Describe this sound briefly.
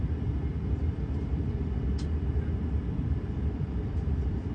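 Steady cabin rumble inside an Airbus A321-131 airliner on approach, from its IAE V2530 turbofans and the air rushing past the fuselage.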